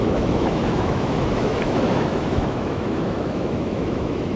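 Ocean surf: waves breaking and foamy wash rushing over the sand, a steady, even rush.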